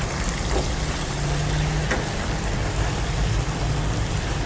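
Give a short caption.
Shrimp and seafood mushrooms sizzling in hot oil in a frying pan, with the spatula now and then scraping and tapping the pan; the sizzle eases off slowly.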